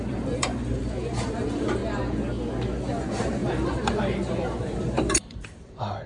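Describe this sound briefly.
Busy dining-hall ambience: many people talking at once, with clinks of serving spoons and dishes over a steady low hum.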